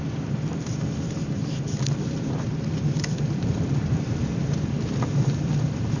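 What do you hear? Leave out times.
Car driving on a snow-covered road, heard from inside the cabin: a steady low rumble of engine and tyres, with a few light ticks scattered through it.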